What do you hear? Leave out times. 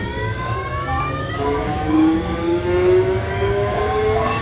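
Kintetsu 7000 series train's Mitsubishi GTO VVVF inverter and traction motors whining under acceleration.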